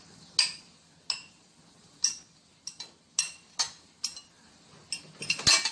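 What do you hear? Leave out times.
A spoon clinking and scraping against ceramic bowls in irregular sharp taps, with a few louder knocks, as cut fruit is scooped from small bowls into a large bowl.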